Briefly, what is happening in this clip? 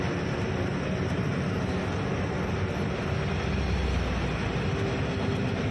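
Truck's diesel engine running under way with road noise, heard inside the cab: a steady drone with a low engine hum.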